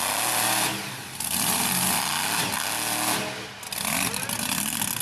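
Mega truck engine revving hard in surges of throttle, dropping back twice between pulls. The sound cuts off abruptly near the end.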